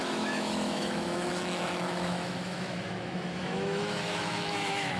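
Several stock-car engines racing on a dirt oval, a dense pack sound at full throttle. Engine notes rise and fall in pitch in the second half as cars pass.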